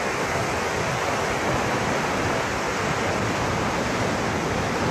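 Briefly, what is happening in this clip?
Small surf breaking and washing up a sandy beach, a steady rush, with wind buffeting the microphone.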